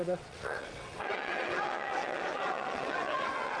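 Crowd noise at a boxing match: a dense, steady din of many voices that starts abruptly about a second in.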